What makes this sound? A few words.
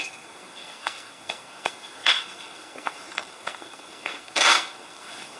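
shovel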